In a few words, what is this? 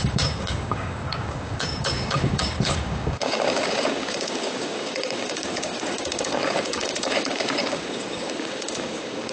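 hammer and chisel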